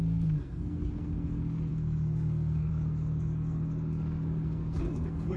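Buick Grand National's turbocharged V6 running while the car is driven, heard from inside the cabin as a steady drone. The sound drops suddenly in loudness about half a second in, then holds steady.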